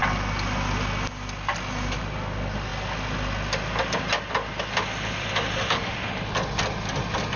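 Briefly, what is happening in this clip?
Backhoe loader's diesel engine running steadily while the rear backhoe digs a trench in soil.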